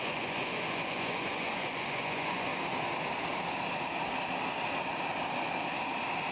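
Steady jet aircraft noise on an airport apron: a continuous rush with a high whine riding over it, unchanging throughout.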